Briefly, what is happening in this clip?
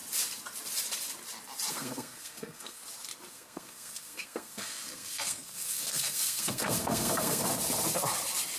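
Goats moving about in a straw-bedded wooden pen: rustling straw and scattered light knocks and clicks.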